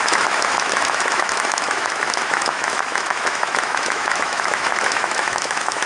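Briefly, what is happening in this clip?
Large audience applauding: a loud swell of clapping at once.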